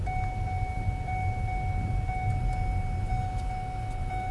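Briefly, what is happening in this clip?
Vehicle driving, heard from inside the cabin.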